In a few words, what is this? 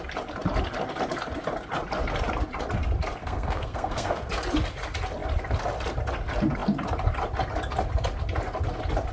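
motor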